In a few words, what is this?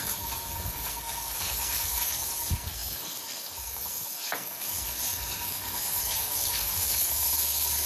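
sawmill machinery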